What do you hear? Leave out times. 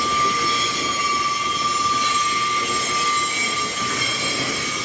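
Narrow-gauge gypsum hopper wagons rolling slowly past, with a steady high squeal from the wheels over the rumble of the train.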